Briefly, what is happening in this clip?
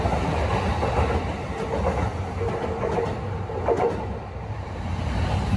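Electric commuter train pulling out, its cars rolling past with the clickety-clack of wheels over the rail joints.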